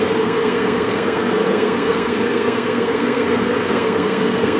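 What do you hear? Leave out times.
Steady background noise: an even hiss with a low hum, unchanging throughout, with no distinct pencil strokes standing out.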